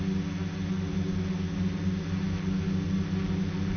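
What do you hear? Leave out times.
Hexacopter's six electric motors and propellers running steadily at hover, heard close up from the camera on board: a steady multi-tone hum with a thin high whine above it.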